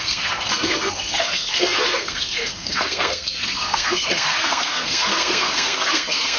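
Water pouring from an outdoor tap in a steady splashing stream, broken up irregularly as a dog laps at the falling water.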